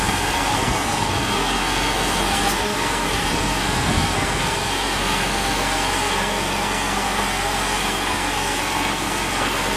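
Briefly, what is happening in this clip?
Log truck's diesel engine running steadily while it powers the truck-mounted knuckleboom loader's hydraulics to lift logs off the bed.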